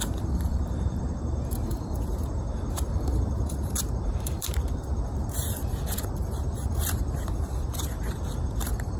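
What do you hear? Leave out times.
OdenWolf W3 fixed-blade knife shaving bark off a green stick in short, irregular scraping strokes.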